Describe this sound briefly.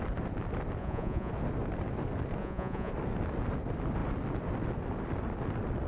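Storm surf: rough waves breaking and washing up a sandy beach in a loud, steady rush, with strong wind buffeting the microphone.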